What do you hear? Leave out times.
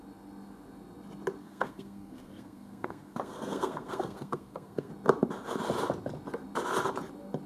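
Cut-out gears and clock hand on a children's busy-board clock face being turned by hand.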